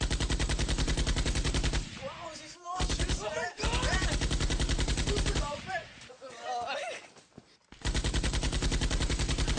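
Automatic gunfire in four long, rapid bursts. Voices shout between the bursts.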